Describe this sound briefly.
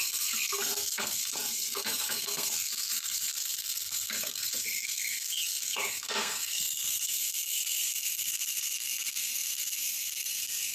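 Diced onion and green capsicum sizzling in a non-stick kadhai while a spatula stirs them, scraping and tapping against the pan.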